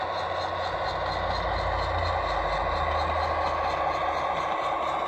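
Diesel engine sound from the Tsunami2 sound decoder in an HO-scale Athearn MP15AC switcher, played through the model's speaker as the locomotive runs along the track. A deeper rumble underneath fades out about four and a half seconds in.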